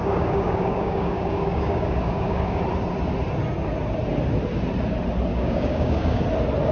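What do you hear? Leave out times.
Taipei Metro C341 metro train heard from inside the car while running.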